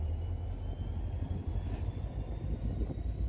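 Freight train rolling slowly past on the Florida East Coast Railway, a steady low diesel rumble with a thin, faint high tone slowly rising in pitch over it.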